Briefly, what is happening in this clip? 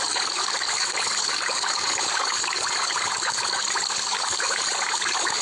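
Aquarium air bubbler running steadily: a continuous bubbling and trickling of water, a dense crackle of small bubbles with no change in level.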